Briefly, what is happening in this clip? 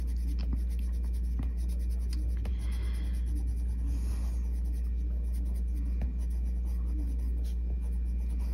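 Coloured pencil scratching over paper in short, repeated shading strokes, under a steady low hum.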